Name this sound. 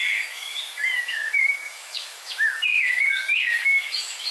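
birds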